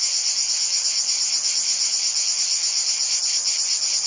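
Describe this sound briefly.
Steady, high-pitched insect chirring, a fast unbroken trill of crickets.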